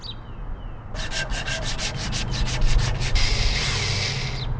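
Power drill worked against a rusty steel shovel head, scraping and abrading the metal. A rhythmic rasp of about six strokes a second gives way to a steady scouring hiss over a motor hum, which stops briefly near the end.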